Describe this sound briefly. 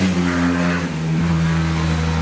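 A motor vehicle's engine running close by, growing louder.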